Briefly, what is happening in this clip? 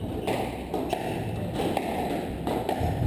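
Squash ball being struck by rackets and hitting the court walls: repeated sharp hits and thuds, with indistinct voices in the background.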